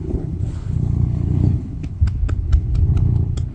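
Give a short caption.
Tuxedo cat purring loudly.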